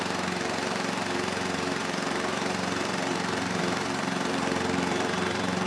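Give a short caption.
Walk-behind petrol lawn mower engine running steadily.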